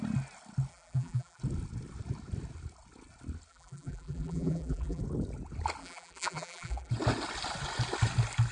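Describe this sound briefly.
Emus wallowing in a shallow muddy puddle, the water sloshing, splashing and trickling around their bodies.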